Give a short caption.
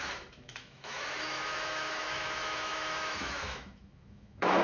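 Cordless drill-driver undoing fasteners on the tacho drive of a Honda CBX engine.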